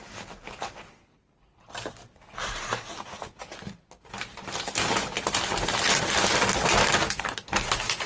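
Paper and packaging crinkling and rustling as a bag of craft papers is handled. The rustling comes in spells with brief pauses and is loudest a little past the middle.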